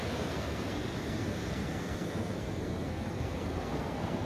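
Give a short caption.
Ocean surf breaking on a sandy beach: a steady rushing wash of waves that slowly swells and eases as sets break and run up the sand.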